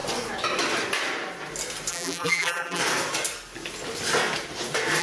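Metal folding chairs clattering as they are folded, carried and stacked, with repeated knocks and rattles.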